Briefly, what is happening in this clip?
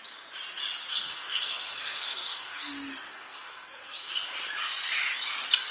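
Wild birds chirping and singing.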